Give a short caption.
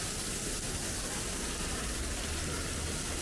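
Heavy rain falling on an umbrella and wet pavement, with cars swishing through standing water on the road; the noise swells a few times as cars pass.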